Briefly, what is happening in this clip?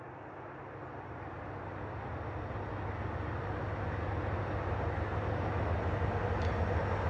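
Diesel freight locomotives, an Alco C420 leading a set of EMD units, running and rolling past with their train.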